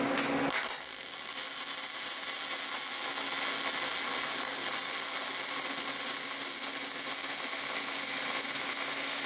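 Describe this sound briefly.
A steady hum.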